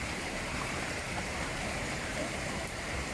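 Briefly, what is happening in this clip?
River water rushing over a low rocky cascade into a pool: a steady, unbroken rush.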